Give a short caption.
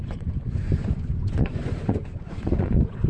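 Wind buffeting the microphone on a small outrigger canoe at sea, a steady low rumble, with irregular knocks and splashes of water against the boat.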